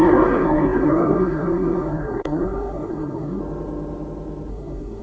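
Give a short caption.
A deep gong ringing out after a single strike and slowly dying away, its higher overtones fading first while the low hum lingers.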